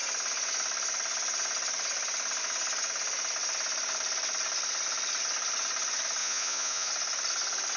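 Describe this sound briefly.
Small single-cylinder engine of a walk-behind hand tractor running steadily under load, its rotary tiller churning through soil and crop stubble. The engine makes a rapid, even knocking.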